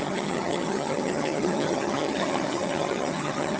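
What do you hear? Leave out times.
Cast stretch-film extrusion line running steadily, its motors and rollers making an even machine noise with a couple of faint steady tones as film winds onto a roll.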